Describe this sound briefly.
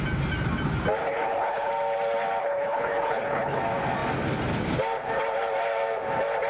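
Victorian Railways K class 2-8-0 steam locomotive K153 whistling as it approaches under steam.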